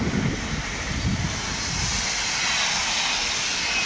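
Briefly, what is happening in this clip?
Freightliner Class 66 diesel locomotive, an EMD two-stroke V12, hauling a container freight train past: the engine running under load and a long rake of container wagons rumbling and clattering over the rails.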